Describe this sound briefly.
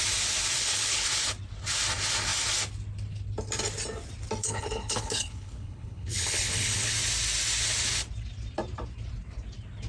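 Hot steel knife blade quenched in a water trough, hissing and sizzling in several bursts as it is dipped and lifted again.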